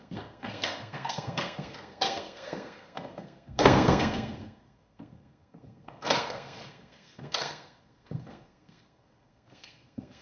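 A door slamming shut about four seconds in, the loudest sound, dying away over about a second, among lighter knocks and thuds that include footsteps on a wooden floor.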